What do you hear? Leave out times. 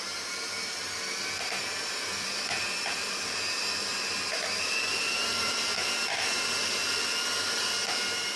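Electric hand mixer running steadily with a whine, its beaters whipping chilled cream in a plastic bowl, with a few light clicks along the way.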